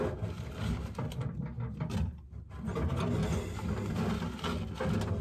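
Rummaging and rustling while he searches a shelf for a carburetor kit, his shirt brushing close to the microphone, with scattered small clicks of things being moved.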